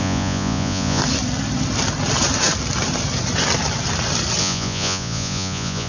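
A steady low rumble, with dry fallen leaves crackling and rustling every second or so as the monkeys move in them.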